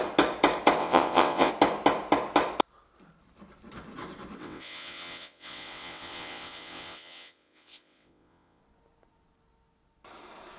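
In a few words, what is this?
hacksaw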